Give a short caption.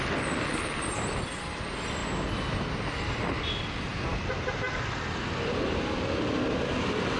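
Kymco Like 125 scooter riding through city traffic.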